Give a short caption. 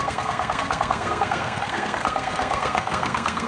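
Engine of a se kang, a Vietnamese two-wheel tractor, running steadily with a rapid, even pulse of knocks.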